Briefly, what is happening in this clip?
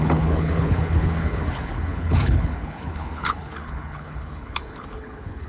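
Low rumble of handling noise on the microphone, with a handful of light clicks and taps as a small die-cast toy truck is picked up and handled.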